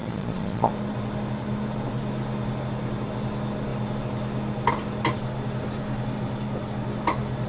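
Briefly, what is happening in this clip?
Kitchen room tone: a steady low hum with scattered light clicks and knocks of utensils and dishes.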